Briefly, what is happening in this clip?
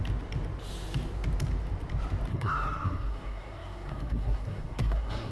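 Typing on a laptop keyboard: scattered light key taps.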